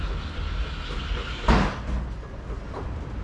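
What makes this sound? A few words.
ambient noise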